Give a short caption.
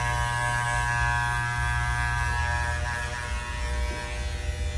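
Electric hair clippers running with a steady, even buzz as they cut the short hair of a fade at the side of the neck.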